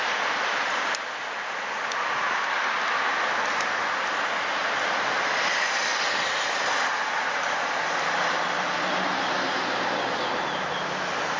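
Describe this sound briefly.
Steady road traffic and construction-site noise: cars and trucks passing on a busy multi-lane road while heavy machinery works.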